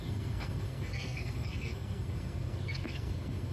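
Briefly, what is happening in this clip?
Jungle babblers calling in short, scattered chirps that come in small clusters, over a steady low hum.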